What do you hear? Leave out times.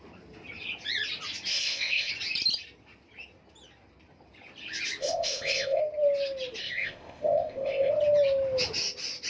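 Fischer's lovebirds chattering in bursts of rapid, shrill calls, with short pauses between the bursts.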